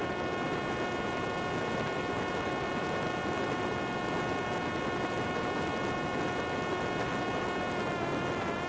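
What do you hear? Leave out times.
Parrot Disco fixed-wing drone's electric motor and propeller whining steadily in flight, over a constant rush of wind across the airframe.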